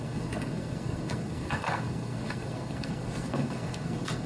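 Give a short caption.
Small screwdriver and screw clicking and tapping against a Sony Mavica camera's housing as a screw is fitted back in: a few scattered light clicks.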